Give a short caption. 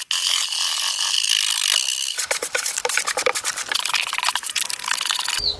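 Vacuum cleaner running with a steady high whine.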